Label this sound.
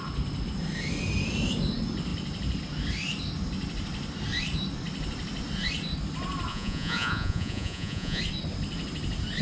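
bird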